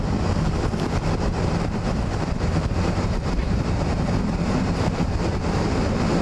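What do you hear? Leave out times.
Passenger train running along the track, heard from inside a carriage: a loud, steady rolling rumble.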